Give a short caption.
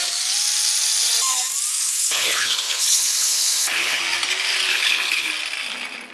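Angle grinder with a thin cut-off disc cutting through a metal rod clamped in a vise: a loud steady grinding whine whose pitch sags and recovers as the disc bites, broken off and resumed several times. A brief clatter comes just before the cutting starts.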